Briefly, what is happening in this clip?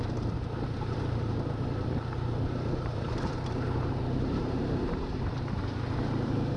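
Motorcycle engine running steadily while riding, with a few brief dips in the engine note.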